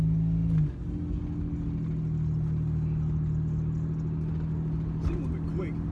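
Buick Grand National's turbocharged V6 running while the car is driven, heard from inside the cabin as a steady drone. The sound drops suddenly in loudness about a second in, then holds steady.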